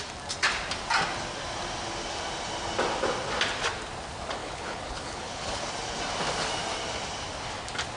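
Knocks and bumps of a built-in oven being handled and pushed into the opening of a timber housing unit, a few sharp knocks near the start, a couple around three seconds in and one near the end, over a steady hiss.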